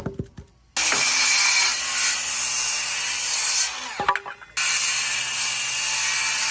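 Milwaukee cordless circular saw cutting through pine lumber. After a few knocks it starts about a second in and runs steadily through the wood. It stops briefly with a couple of knocks just past the middle, then starts again for another cut.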